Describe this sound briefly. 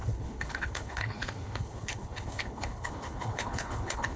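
Screwdriver working screws out of a Dyson V6 vacuum's plastic cyclone shroud.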